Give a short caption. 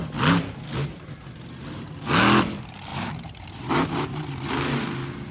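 American Scout monster truck's engine revving hard in repeated throttle bursts, its pitch climbing and dropping with each burst, with quieter stretches between them.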